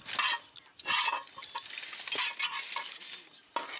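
Aluminium foil crinkling and rustling in several short bursts as it is pulled open and handled.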